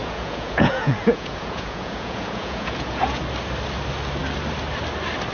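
Fast river current rushing steadily, with a brief vocal exclamation about half a second in.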